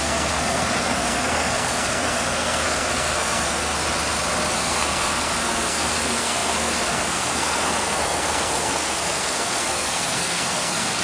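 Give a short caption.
Mobil Sweeper street sweeper working, its engine running under a loud, steady hiss of spinning brooms scrubbing the pavement. The engine's low hum is stronger in the first part and eases back later.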